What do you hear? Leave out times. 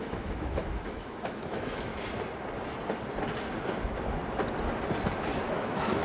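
DR V100-family (class 114) diesel locomotive rolling slowly through pointwork, its wheels clattering over the rail joints and switches in irregular clicks over a steady rumble.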